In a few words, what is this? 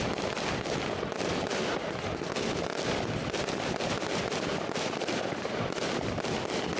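fireworks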